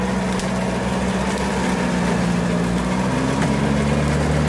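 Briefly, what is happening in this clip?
Engine of an off-road jeep, a GAZ-69, running hard at steady high revs while its wheels work in deep mud.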